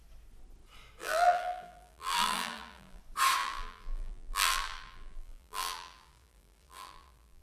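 Vocal improvisers' breath sounds: a series of about seven sharp, breathy gasps roughly a second apart, growing fainter toward the end, the first carrying a short pitched tone.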